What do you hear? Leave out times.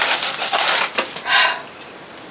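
A woman sniffling and drawing shaky breaths while crying.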